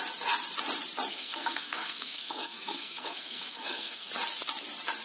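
Sliced shallots and green chillies sizzling in hot coconut oil in a kadai, frying the tempering for a buttermilk curry. A spatula stirs them, scraping the pan in regular strokes about three times a second.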